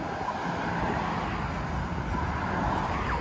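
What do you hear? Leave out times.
Busy road traffic: vehicle engines rumble steadily as cars and trucks pass.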